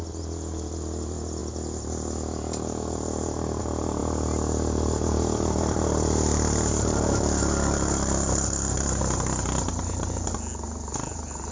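A motor vehicle's engine passing by, growing louder to a peak about two-thirds of the way in and then fading, over a high steady hum of insects.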